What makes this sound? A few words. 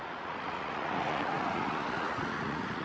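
jet airliner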